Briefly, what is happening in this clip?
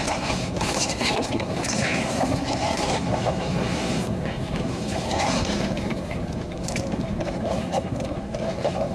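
Two people sucking drinks through straws from plastic fountain cups.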